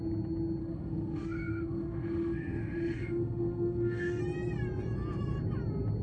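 Airbus A330-200 cabin on the runway: low rumble of its General Electric CF6 engines and the wheels, with a steady engine tone slowly rising in pitch. Over it, five short, high, wavering cries, each under a second long.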